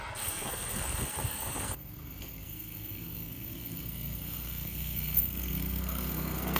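Wind rushing on the microphone for about two seconds, cutting off abruptly. Then a motor vehicle's engine runs steadily and grows gradually louder, with one sharp click about five seconds in.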